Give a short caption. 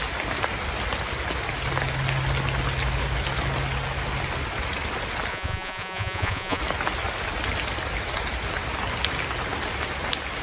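Steady heavy rainfall with scattered drops ticking.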